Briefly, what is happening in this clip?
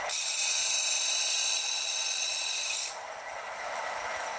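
Electric motor of a homemade belt-driven tool grinder running steadily.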